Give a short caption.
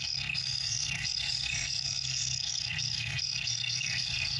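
Kingfisher nestlings in an earth burrow giving a dense, rapid chorus of high begging calls as a parent arrives with a fish. A low steady hum runs underneath.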